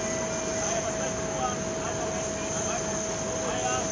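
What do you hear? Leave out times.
Steady turbine whine of a parked airliner, a constant high tone over a wide roar, with scattered crowd chatter in the background.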